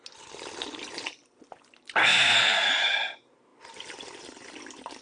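A person slurping hot gamjatang (pork-bone soup) broth straight from a metal bowl in three long sips, the middle one the loudest.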